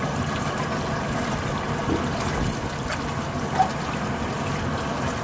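Steady rush of wind and choppy water around a small boat on open water, with a low rumble underneath. A single short, high blip comes about three and a half seconds in.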